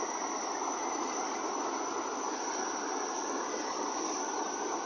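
Steady rush of a small, shallow river flowing over stones, with one thin, high-pitched insect drone held steady above it.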